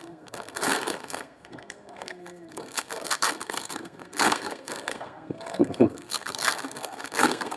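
Trading-card pack wrappers crinkling and tearing as they are opened by hand, in irregular bursts of crackle.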